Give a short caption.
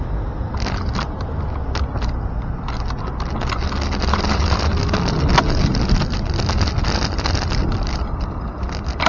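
Rolling and wind noise from riding along a paved trail, with scattered clicks and rattles.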